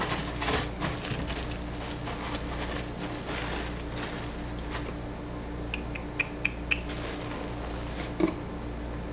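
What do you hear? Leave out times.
Boxed soap bars and paper packing being handled and shuffled into a shipping box: irregular light taps, scuffs and paper crinkles.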